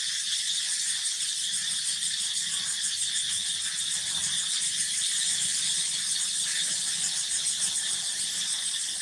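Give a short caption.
Steady, high, fast-pulsing drone of insects, unbroken throughout.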